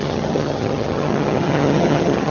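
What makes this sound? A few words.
rushing noise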